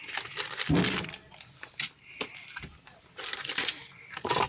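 Plastic wrapping crinkling and paper rustling as packed items and a card are handled in a cardboard box, with a thump about a second in and louder rustles near the end.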